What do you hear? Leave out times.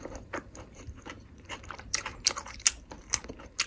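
Plastic food packaging being handled: scattered crinkles and light taps.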